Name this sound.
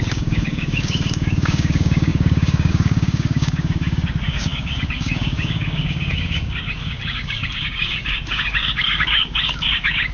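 motorcycle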